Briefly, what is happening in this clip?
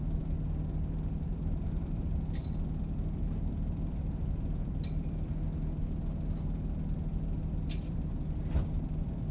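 A truck engine idling steadily.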